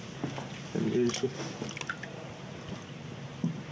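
Water in a plastic storage tub disturbed as a camera water housing is lowered in and held under: a few faint splashes, with short sharp drips or knocks scattered through.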